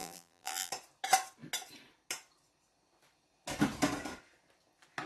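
A knife scraping and tapping sliced carrots off a plastic cutting board into a pot of soup, several short strokes. About three and a half seconds in, a metal spoon clatters against the aluminium pot.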